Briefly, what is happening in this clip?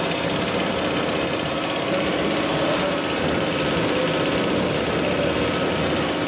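Wire-processing machines running on a factory floor.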